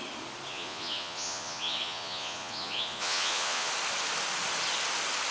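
A songbird singing a quick run of short high chirps. Just past halfway, a steady rushing of stream water comes in suddenly, with one more chirp near the end.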